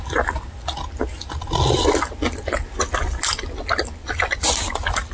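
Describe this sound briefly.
A person chewing a mouthful of Impossible Whopper burger close to the microphone.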